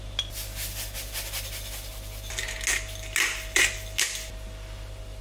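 Salt and pepper being added to a ceramic bowl: a run of faint rapid clicks, then four sharp clinks about half a second apart.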